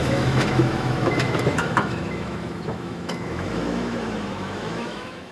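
Car engine just started and idling with a steady low hum, a few light clicks over it, fading away near the end.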